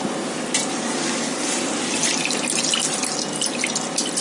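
Spiced biryani water boiling hard in an aluminium pressure cooker pot, bubbling with scattered small pops and ticks.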